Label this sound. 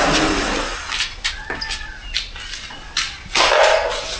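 sliding door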